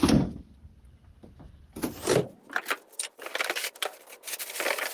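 Cardboard shipping box being opened by hand: one sharp tearing or knocking sound just after the start, then, after a short pause, a run of rustling, scraping and knocking as the flaps are pulled open and hands reach inside.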